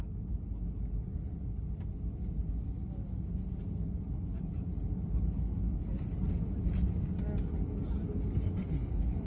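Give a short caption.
An airliner's engines and wheels heard from inside the cabin during the landing rollout.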